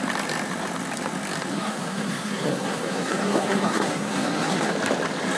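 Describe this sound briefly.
Model railway train running on the layout's track.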